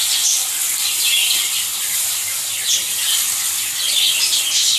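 Minced meat and dry spices sizzling in a steel karahi, with uneven bursts of sharper hiss as a wooden spoon stirs and turns the mince; the spices are being roasted into the meat.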